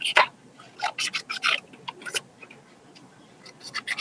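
Scissors snipping paper: a scatter of short, faint snips, most of them bunched between one and two seconds in.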